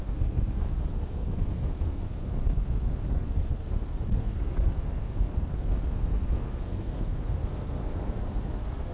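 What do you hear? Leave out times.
Road and wind noise of a car driving at highway speed: a loud, steady rush heaviest in the low end, fluttering slightly in level.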